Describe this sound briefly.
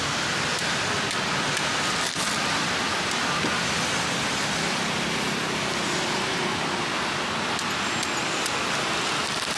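Steady road traffic noise, with the hum of motor vehicles swelling as they pass a few times.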